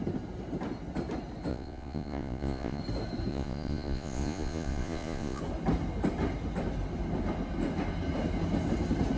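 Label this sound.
train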